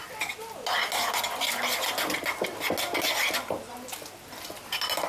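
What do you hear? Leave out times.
Spoon beating a thick batter in a small bowl: rapid clinking and scraping against the bowl's sides.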